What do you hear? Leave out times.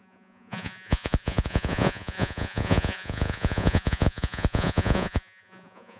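Esab MIG welder tack-welding a replacement car quarter panel.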